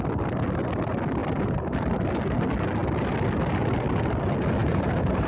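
Steady rush of wind over the microphone at a moving car's open side window, mixed with the car's road and engine noise.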